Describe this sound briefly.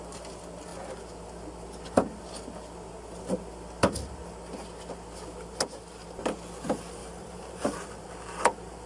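Rubber window seal being pried and peeled back from the side window of a classic VW Beetle.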